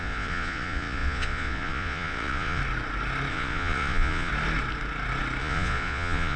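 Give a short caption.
Dirt bike engine running steadily as the bike rides along a sandy trail, heard from a helmet-mounted camera with wind buffeting the microphone. A few sharp knocks cut through.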